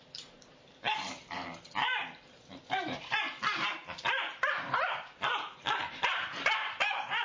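Pembroke Welsh Corgi barking and yipping excitedly in a quick run of calls, about two a second, starting about a second in, as it is leashed up to go outside.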